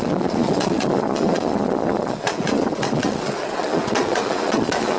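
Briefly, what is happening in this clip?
Passenger train running past on the seaside line, its wheels clicking steadily over the rail joints.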